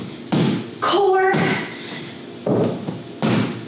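Thuds of feet and hands hitting the floor during burpees with a jump: several sharp landings a second or so apart, with a brief bit of voice about a second in.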